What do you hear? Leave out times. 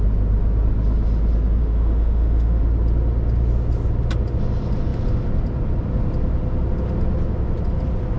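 Inside the cab of a Scania R450 lorry: its 13-litre straight-six diesel and the road make a steady low rumble.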